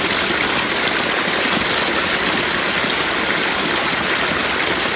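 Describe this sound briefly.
Water of a small waterfall spilling over a mossy rock ledge into a shallow creek, splashing steadily.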